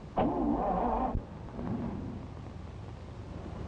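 An old car's engine: a loud burst of revving about half a second in that cuts off after about a second, then a low steady running rumble.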